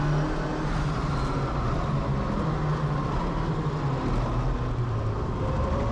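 Lancia Delta Group A rally car's turbocharged four-cylinder engine running hard under load, heard from inside the stripped cabin, its note rising and falling as the car is driven at speed. Road and tyre noise hiss underneath.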